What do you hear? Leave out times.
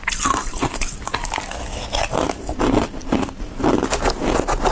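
A person biting and chewing ice: a continuous run of loud, crackling crunches as the ice breaks between the teeth.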